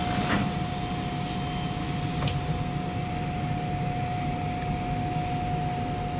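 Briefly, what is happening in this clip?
Siemens C651 train's traction inverter and motors as it pulls away.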